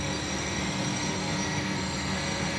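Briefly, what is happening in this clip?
Steady hum and whine of running machine-shop machinery, with several constant tones and no change in level throughout.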